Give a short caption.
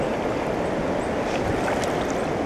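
Steady rush of a swollen, fast-flowing river's current along the bank.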